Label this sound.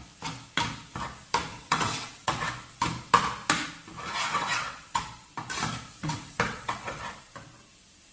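frying pan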